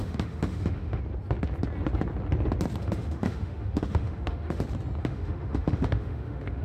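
A big fireworks display: aerial shells bursting in rapid succession, a dense run of sharp pops and crackles over a continuous low rumble of booms.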